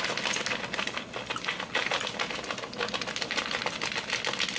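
Plastic bag of shredded cheese crinkling and rustling as it is tipped and the cheese is sprinkled by hand, a quick, irregular run of small crackles.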